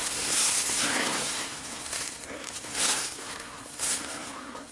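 Dry fallen leaves crunching and rustling as a leather-gloved hand works among them at a hawk's kill. There are several louder crunches, about a half, two and a half and four seconds in.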